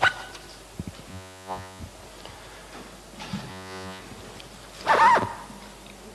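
Handheld microphone being picked up from a table: a sharp knock just after the start, then a few lighter knocks and rubs of handling noise. About five seconds in comes a louder, short sound with a wavering pitch.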